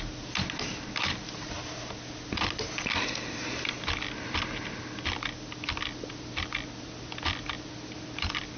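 Computer keyboard keystrokes, irregular and unhurried: a quick cluster of louder clicks at the start and again about three seconds in, then scattered lighter taps, over a faint steady low hum.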